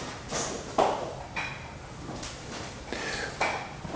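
Several light metallic clinks and knocks spread over a few seconds, some with a brief ring, as metal sampling equipment is handled and set down on a table.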